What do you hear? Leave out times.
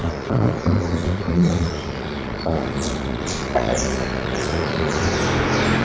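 A few sharp knocks and clatters, as of a metal pot being handled, with faint bird chirps behind them.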